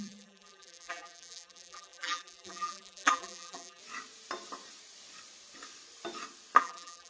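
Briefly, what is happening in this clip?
Steel spatula scraping and clicking against a pan while garlic and chilli flakes fry quietly in oil.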